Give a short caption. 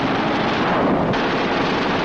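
Propeller fighter aircraft engine drone, a steady hum with a slowly sagging pitch.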